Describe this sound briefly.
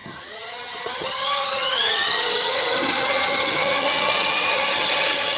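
Small Hubsan electric RC helicopter's motors spooling up.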